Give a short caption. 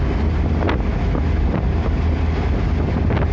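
Steady low rumble of engine and road noise heard inside a moving vehicle at highway speed, with some wind noise.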